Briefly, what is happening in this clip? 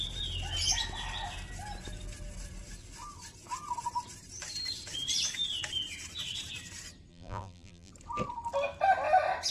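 Birds chirping in many short, repeated calls.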